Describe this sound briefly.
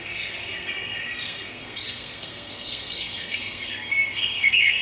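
Birds chirping and twittering in repeated bursts.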